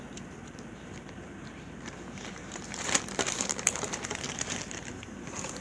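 Hands rummaging through a box of small items: crinkling of packaging with sharp clicks and light knocks for a few seconds from about halfway in, over a faint steady hiss.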